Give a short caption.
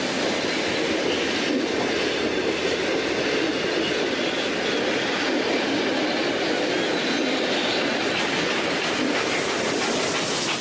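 Heritage steam-hauled passenger train passing.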